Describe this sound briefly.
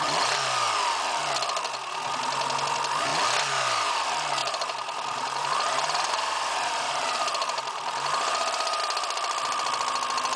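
Suzuki Swift GTi's twin-cam 16-valve four-cylinder engine, heard close over the valve cover, revved in a series of short throttle blips.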